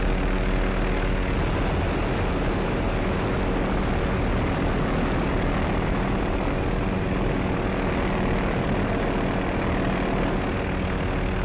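MD 530F Cayuse Warrior light helicopter in low, fast flight: steady rotor and turbine noise, with a set of steady engine tones over it that drop away about one and a half seconds in.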